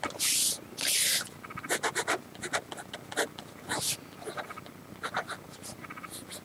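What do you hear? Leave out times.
Pen writing on paper: faint, scratchy handwriting strokes coming in short runs.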